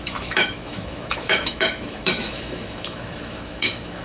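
Metal spoons clinking and scraping against ceramic plates as people eat, with about six sharp, separate clinks over a quiet room background.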